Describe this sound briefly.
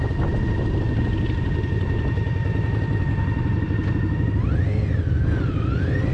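Touring motorcycle engine running at low speed with a steady rumble and a faint high whine over it, as the bike rolls slowly and stands.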